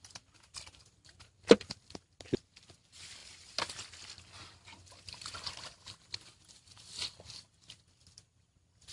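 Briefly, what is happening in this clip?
Hands and feet sloshing and scraping through shallow muddy water and mud in irregular bursts, with small splashes and squelches.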